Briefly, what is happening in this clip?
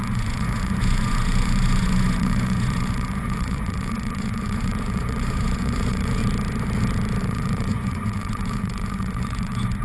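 Cessna 150's Continental O-200 four-cylinder engine and propeller running steadily as the plane rolls along the runway.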